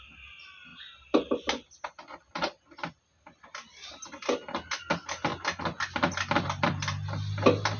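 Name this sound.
radiator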